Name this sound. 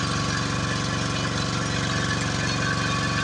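engine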